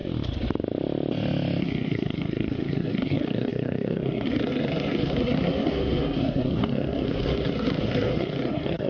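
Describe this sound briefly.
KTM dirt bike engine running hard as the bike is ridden over sand, its pitch rising and falling with the throttle and gear changes.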